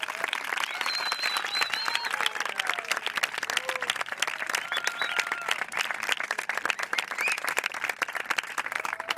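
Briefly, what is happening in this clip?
A live audience applauding and cheering, with scattered whoops and shouts over dense clapping.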